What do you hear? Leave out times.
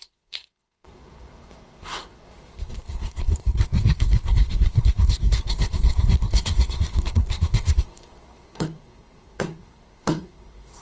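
Seasoning being added over a glass bowl of batter: eight quick, sharp clicks.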